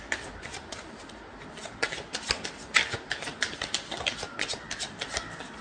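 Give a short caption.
A deck of tarot cards being shuffled by hand: a quick run of card clicks and snaps.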